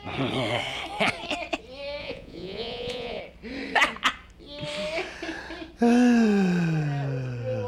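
A puppeteer's voice making wordless character noises that swoop up and down in pitch, with two sharp smacks about three and a half seconds in and a long drawn-out groan falling steadily in pitch near the end.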